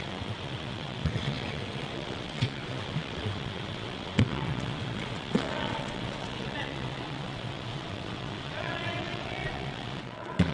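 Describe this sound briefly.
Echoing sports-hall ambience.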